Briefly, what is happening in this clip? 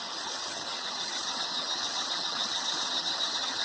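Cicadas singing together in a continuous high-pitched buzz that grows gradually louder.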